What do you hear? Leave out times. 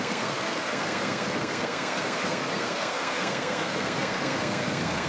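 Steady rushing of a river weir: water pouring over a stone dam spillway and crashing into foaming rapids below.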